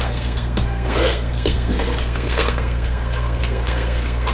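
Cardboard retail box of trading cards being gripped and torn open by hand: an irregular run of short crackling tears and taps, over a steady low hum.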